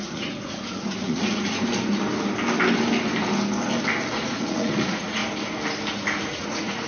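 Water running steadily from a tap into a plastic basin in a sink, with hands working under the stream while washing dishes.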